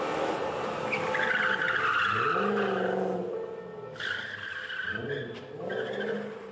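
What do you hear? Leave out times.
BMW 530 rally car driven hard, its engine revving up and dropping back again and again as it is thrown around a tight paved course, with tyres squealing through the slides.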